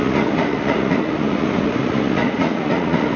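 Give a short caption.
New York City subway trains in an underground station.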